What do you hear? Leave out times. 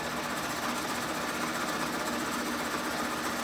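Drill press running with a 1 3/8-inch Forstner bit, slowly boring an angled through-hole in a pine board.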